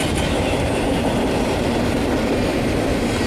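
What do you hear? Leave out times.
A BNSF double-stack container train rolling past.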